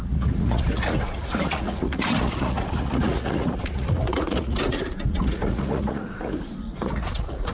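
Irregular knocks, clunks and rustling of fishing gear being handled aboard a boat, over a steady low rumble.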